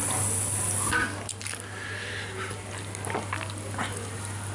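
Carbonated cola poured from a plastic bottle into a glass, the pour ending about a second in, followed by soft small clicks as the glass is lifted and sipped from near the end.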